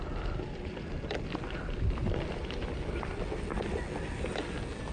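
Bicycle rolling over a rocky dirt trail: a steady rush of tyre noise broken by scattered sharp knocks and clicks from stones and the rattling bike.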